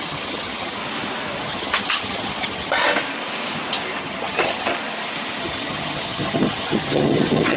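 Steady sizzle of food frying on a street-stall griddle, with a couple of sharp clicks about one and a half and two and a half seconds in, and rustling of paper near the end as a wrap is rolled up in it.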